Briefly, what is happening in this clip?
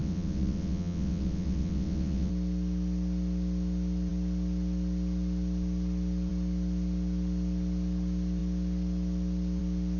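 Steady electrical mains hum with a stack of overtones and faint hiss, unchanging.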